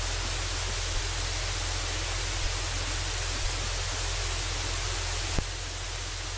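Loud, steady hiss and static with a low electrical hum, the noise of a livecam's audio feed. A sharp click about five and a half seconds in as the feed switches cameras, after which the hiss is a little quieter.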